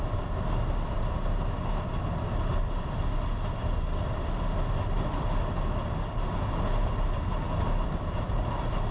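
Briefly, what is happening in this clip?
Steady wind buffeting and road noise on a motorcycle-mounted camera while cruising at highway speed, with the motorcycle running underneath. Loud and unbroken, with a heavy low rumble.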